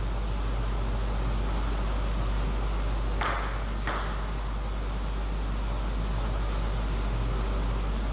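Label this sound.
table tennis ball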